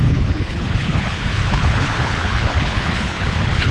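Wind buffeting the microphone with a heavy, gusting rumble, over the hiss of small waves washing up a sandy beach.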